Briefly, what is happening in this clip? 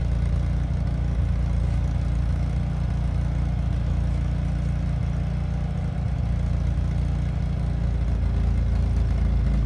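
An engine idling steadily: a low, even hum.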